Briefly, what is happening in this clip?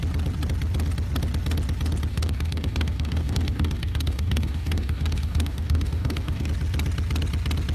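Harley-Davidson Fat Bob FXDF's Twin Cam 103 V-twin idling steadily and loudly, with no revving.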